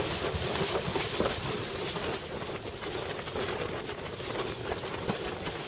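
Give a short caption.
Wind buffeting a helmet-mounted camera's microphone while a windsurf board runs over choppy water, its hull slapping the chop in rapid, uneven knocks over the rush of water.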